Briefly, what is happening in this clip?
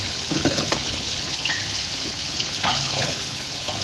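Peeled raw peanuts frying in hot oil in a metal wok. The sizzle sets in suddenly as they go in and slowly dies down. Later a spatula stirs them.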